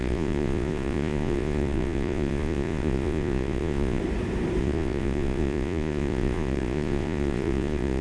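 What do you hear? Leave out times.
Steady drone inside an airliner cabin, with the jet engines idling while the aircraft stands before take-off: an even rushing noise with a constant low hum.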